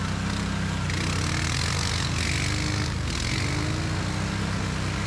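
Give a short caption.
Can-Am Outlander 1000 ATV's V-twin engine running steadily at low revs.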